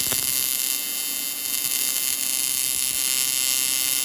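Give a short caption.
AC TIG welding arc on aluminum, a steady buzzing hiss with an electrical hum running through it.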